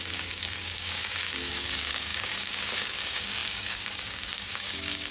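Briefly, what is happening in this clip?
Vegetables sizzling steadily on a hot ridged grill pan: courgette slices, peppers and mushrooms searing, with a fine crackle in the hiss.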